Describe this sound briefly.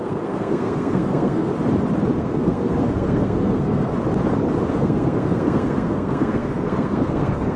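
Wind buffeting the microphone on a boat under way at sea.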